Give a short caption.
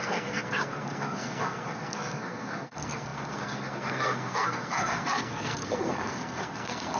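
St. Bernard panting close to the microphone, with scattered short rustles and knocks throughout.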